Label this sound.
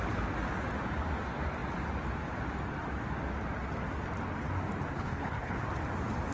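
road traffic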